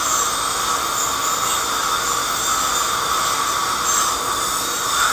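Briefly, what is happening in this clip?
Ultrasonic dental scaler running against the teeth, a steady high whine over a hiss, as it chips off heavy tartar.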